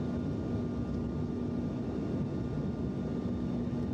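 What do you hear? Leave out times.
Steady cabin noise of a Bombardier CRJ900 in flight, heard from inside the cabin: the rumble of its rear-mounted GE CF34 turbofans and the airflow, with a steady low hum and fainter high whining tones over it.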